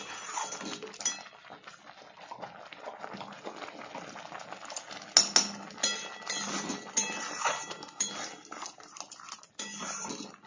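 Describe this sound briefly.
Metal spatula scraping and stirring a thick leafy saag paste cooking in a metal kadai, with frequent clicks of the spatula against the pan.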